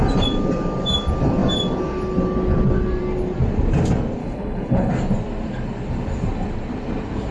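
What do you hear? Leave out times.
Low-floor city tram running along street track, heard from inside the car: a steady rolling rumble with occasional knocks from the wheels and rails.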